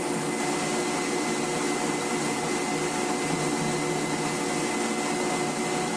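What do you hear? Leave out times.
A DZ-1 radish washing machine running: its electric motor hums and whines steadily while the spinning bristle brush rollers scrub a daikon radish under water, giving an even hiss.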